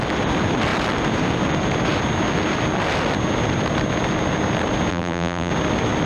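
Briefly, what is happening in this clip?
Sky Hunter FPV plane's electric motor and propeller, recorded by a camera on the airframe.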